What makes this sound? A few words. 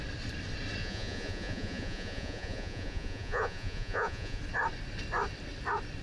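dog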